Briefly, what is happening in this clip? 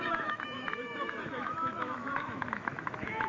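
Children's high voices calling and shouting during a youth football game, over background chatter from spectators, with scattered short knocks.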